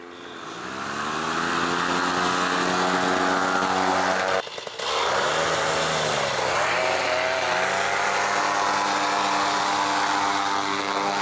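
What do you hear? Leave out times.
Paramotor engine and propeller running hard for takeoff, with rushing propeller air.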